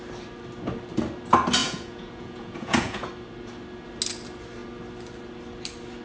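Metal hand tools clinking and clanking as they are handled: a handful of separate metallic knocks, the loudest about one and a half seconds in, over a steady low hum.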